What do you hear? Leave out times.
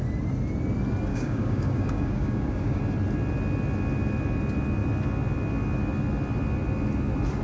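Airbus A320 jet engines heard from the cabin over the wing, spooling up for takeoff.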